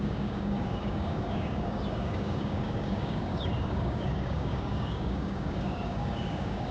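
Steady low background rumble with faint, brief chirps of small birds a handful of times.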